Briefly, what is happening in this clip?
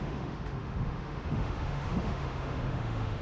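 Steady city road traffic: cars and trucks driving past with engine hum and tyre noise on wet roads, several vehicles swelling and fading as they pass.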